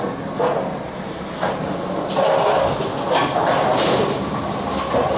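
Bowling-lane machinery rumbling and clunking, with a few heavier thuds in the second half and one sharp knock about four seconds in.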